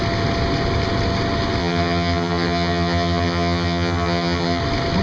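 Steady motor hum with a constant whine above it, unbroken throughout: the electric blower fan that keeps an inflatable finish arch inflated.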